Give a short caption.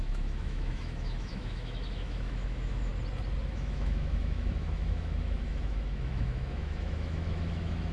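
Passenger car driving slowly along a rough dirt forest track: a steady low engine and tyre rumble, with the engine note rising and falling as the throttle changes.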